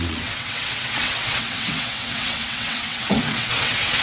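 Chicken and vegetable filling sizzling in a hot frying pan as it is stirred with a wooden spoon. The steady sizzle is broken by a few light knocks of the spoon against the pan.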